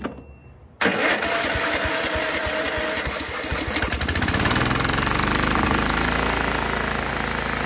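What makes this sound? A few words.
lawn tractor engine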